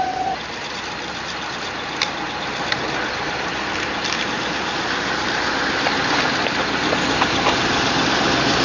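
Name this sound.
diesel train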